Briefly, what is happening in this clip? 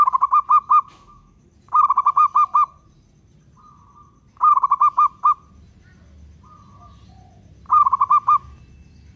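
Zebra dove (local perkutut) cooing.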